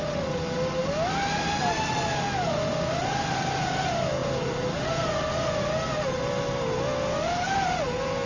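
FPV quadcopter's electric motors and propellers whining, the pitch rising and falling as the throttle changes.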